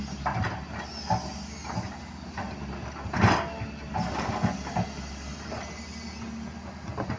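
Doosan DX225LCA excavator's diesel engine running steadily while its bucket scrapes and knocks against the trench soil, with a louder scrape about three seconds in.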